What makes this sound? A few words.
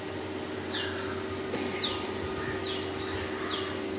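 chirp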